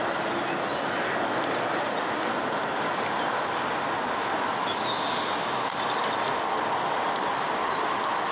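Boeing 767 jet airliner passing overhead, a steady rushing engine noise that holds level throughout. A single sharp click cuts in about two-thirds of the way through.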